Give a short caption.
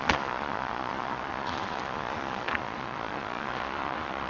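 Class 444 electric multiple unit running slowly into the platform: a steady rumble and hiss of the moving train.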